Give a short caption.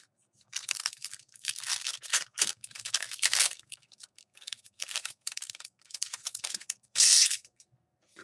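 Clear plastic wrapper on a trading card pack being torn open and crinkled: a run of crackling rustles.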